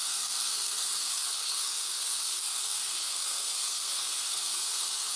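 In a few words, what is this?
power tool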